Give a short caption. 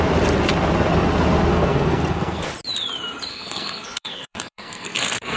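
Military helicopter flying in low and close.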